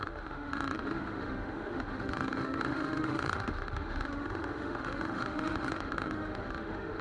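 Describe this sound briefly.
Motorcycle engine running on the move, mixed with wind and road noise, with two brief knocks along the way.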